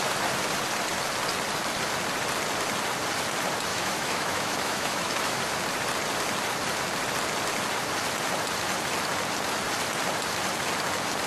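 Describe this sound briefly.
Steady rain falling, an even hiss with the odd distinct drop.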